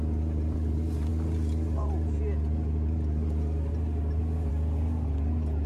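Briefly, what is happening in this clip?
Three-cylinder diesel engine of a Kubota RTV 900 utility vehicle running under way, heard from the driver's seat.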